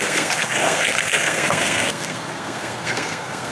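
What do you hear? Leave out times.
People's feet wading and swishing through wet marsh grass and shallow water, in irregular steps.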